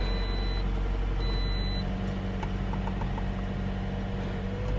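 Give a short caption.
Toyota car's engine idling with the climate-control blower running, heard from inside the cabin as a steady hum.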